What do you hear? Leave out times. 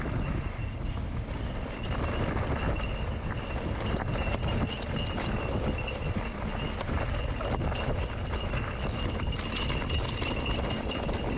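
Mountain bike rolling over a loose rocky gravel trail: tyres crunching on stones and the bike rattling over bumps, with a low wind rumble and a thin steady high whine throughout.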